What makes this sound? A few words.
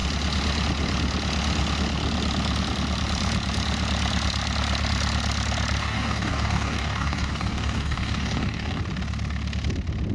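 light aircraft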